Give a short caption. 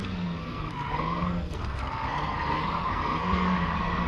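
Rally car engine running under load, heard from inside the cabin.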